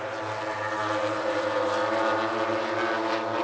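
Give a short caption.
Engines of a pack of MotoGP racing motorcycles (1000 cc four-cylinder four-strokes) running hard past the microphone. The sound grows louder to a peak.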